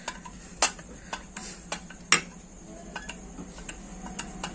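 Small metallic clicks and ticks from hand tools working on a motorcycle engine crankcase, with two sharper metal knocks about a second and two and a half seconds in, as the crankshaft bearing is drawn into its seat. A low hum runs underneath.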